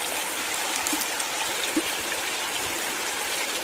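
Steady, fairly faint rush of a flowing river.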